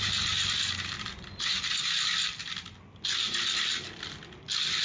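Airsoft Tech-9 high-capacity shake-type magazine being shaken to reload, with plastic BBs rattling inside. The rattling comes in four spells of about a second each with short breaks between them.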